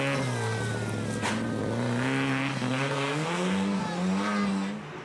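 Lada 2107 Group A rally car's four-cylinder engine revving hard as it accelerates out of a corner. Its pitch climbs and drops back several times with the gear changes, with one short sharp crack about one and a half seconds in. The sound falls away near the end as the car drives off.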